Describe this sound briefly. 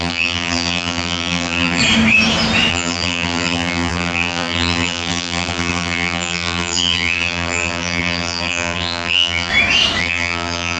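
Small birds chirping in quick, repeated short calls throughout.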